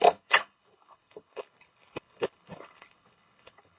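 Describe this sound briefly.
A clamp being fitted and tightened down onto a stack of tiles.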